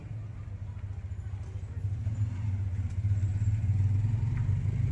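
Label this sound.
traffic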